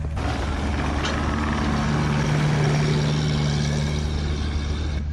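Schaeff HR14 mini excavator's diesel engine running close by, a steady low hum that swells louder and noisier from about half a second in, then drops back near the end.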